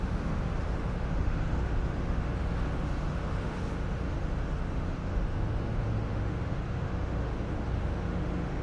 Nanzih District, Kaohsiung - Traffic Noise
Traffic Noise, Sony PCM D50